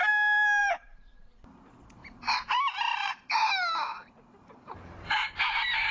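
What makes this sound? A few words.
rooster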